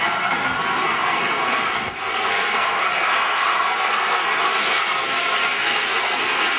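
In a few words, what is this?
jet aircraft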